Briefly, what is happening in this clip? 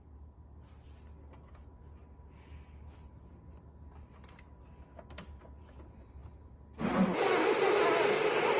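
Panasonic RX-D10 boombox being handled, with scattered clicks and knocks and a brief rustle as it is turned and its telescopic antenna pulled out.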